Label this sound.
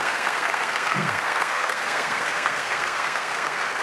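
applause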